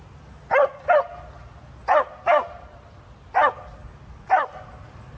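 Black-and-white herding dog barking: six short, sharp barks starting about half a second in, the first four in two quick pairs, then two single barks about a second apart.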